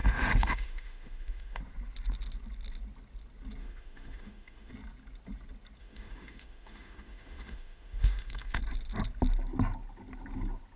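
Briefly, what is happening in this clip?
Water sloshing and slapping against the wooden hull of a small sailing canoe under way, over a low steady rumble.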